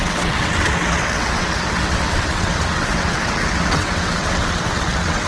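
Rain falling steadily, an even, constant hiss with no let-up.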